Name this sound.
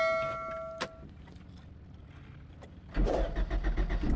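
car engine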